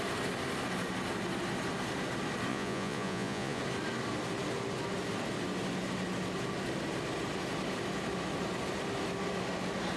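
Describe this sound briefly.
A passenger train hauled by a KAI CC 206 diesel-electric locomotive pulls out past the platform. Its coaches roll by over a steady diesel drone.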